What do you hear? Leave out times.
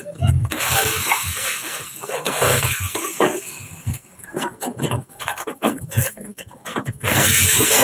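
Hand tin snips cutting thin sheet-metal rain gutter, a run of short metallic snips and crunches as the blades bite through the sheet.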